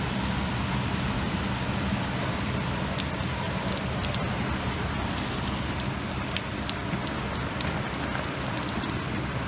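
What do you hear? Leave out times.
Extremely heavy rain pouring down in a steady rush.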